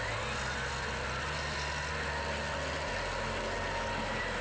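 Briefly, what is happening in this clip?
Case IH Puma 225 tractor's six-cylinder diesel engine running steadily under load, loud and close, as it pulls a New Holland big square baler through straw.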